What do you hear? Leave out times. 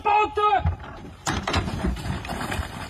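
A man shouts three short, sharp calls, like a drill command.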